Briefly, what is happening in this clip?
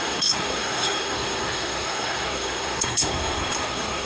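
Metal cutlery clinking against dishes while eating: scattered sharp clinks with a brief ringing, some in quick pairs or clusters, over a steady background hiss.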